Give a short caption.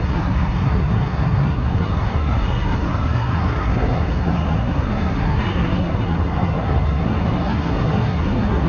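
Road traffic: a steady rumble of engines and tyres.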